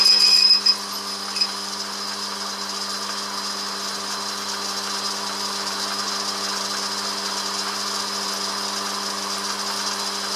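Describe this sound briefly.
Milling machine motor running steadily as a twist drill cuts into an aluminium cylinder head.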